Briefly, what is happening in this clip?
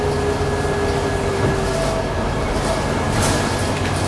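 Interior of a moving city bus: steady engine and road rumble with a thin high whine.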